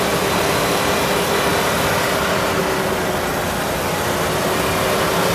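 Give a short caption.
Land Rover Discovery 2's 4.0 V8 engine pulling through deep snow.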